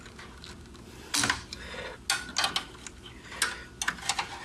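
Metal hook tool and screwdriver clicking and scraping against a motherboard's coin-cell battery holder while prying out the CR2032 CMOS battery. Irregular sharp clicks, the loudest about one and a half seconds in, with several more after it.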